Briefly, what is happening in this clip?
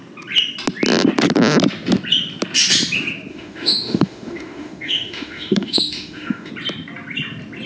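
Rustling and sharp clicks of hay and litter being disturbed in a baby dwarf rabbit's cage, with short high chirps scattered throughout.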